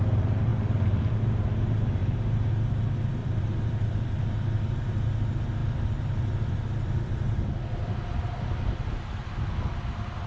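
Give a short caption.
Car engine and road noise as the car sits and moves in a drive-thru line.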